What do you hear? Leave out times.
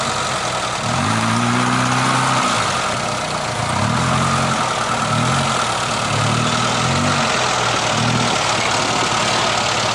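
Off-road 4x4 engine running under load on a snowy track.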